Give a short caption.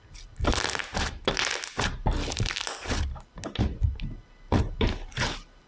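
Thick pink slime being stretched, pulled up and squeezed by hand, giving bursts of crackling pops and squelches as air pockets in it burst. The popping comes in two spells.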